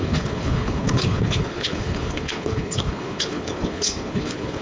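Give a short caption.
Close-miked eating sounds: chewing with frequent small wet clicks.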